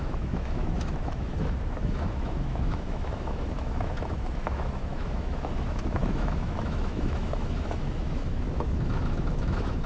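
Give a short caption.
Steady wind noise on the microphone over the low rumble of a Toyota Veloz driving along a rough dirt track.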